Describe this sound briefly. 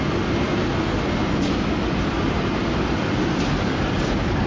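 Fire station's red folding bay doors closing: a steady rumbling noise with a few faint clicks.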